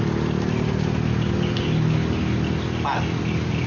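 A truck engine idling with a steady, even low hum.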